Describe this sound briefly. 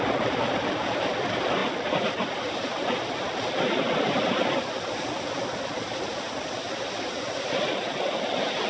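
Wind rushing over the microphone of a camera on a fast downhill ride, mixed with tyres rolling on the road surface.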